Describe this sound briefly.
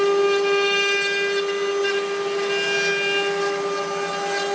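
The water-cooled 1.5 kW spindles of a six-head wood CNC router run with a steady, high-pitched whine while their bits carve relief into wooden boards.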